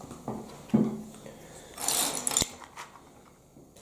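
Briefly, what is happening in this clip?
Plastic Lego pieces knocking and clicking on a wooden table as they are handled and set down.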